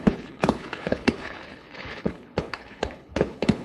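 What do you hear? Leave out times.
Aerial fireworks going off: a fast, irregular string of sharp bangs and crackles.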